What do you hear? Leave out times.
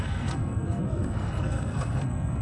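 Boom Racing BRX02 radio-controlled scale crawler's electric motor and gears whining in short spurts as it creeps over rocks, over a steady low rumble.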